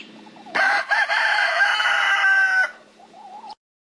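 A rooster crowing once, a single long call of about two seconds that starts under a second in, over a faint steady hum.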